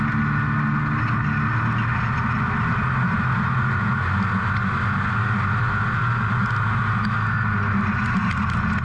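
Dirt-track super truck's engine running hard at racing speed, heard from inside the cab: a loud steady drone whose pitch shifts a little as the throttle changes.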